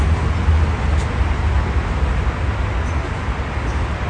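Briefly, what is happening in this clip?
Steady road traffic noise: an even hiss over a low rumble.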